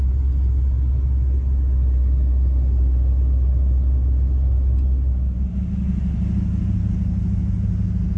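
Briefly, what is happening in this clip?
Engine of a GMC pickup stunt truck, mounted under the cab, running as the truck drives, heard from inside the cab as a deep rumble.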